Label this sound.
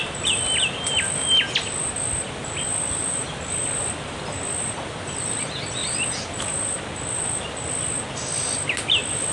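birds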